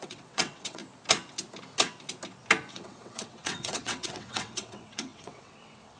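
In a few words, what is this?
gear shifter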